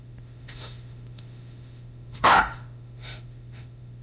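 A small dog gives one loud, sharp bark about halfway through, with a few much fainter short sounds before and after it.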